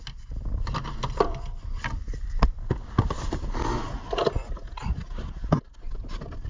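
Irregular plastic clicks, knocks and scrapes of a screwdriver prying a relay out of a car's under-dash fuse and relay box, with hands and tool rubbing against the dash trim.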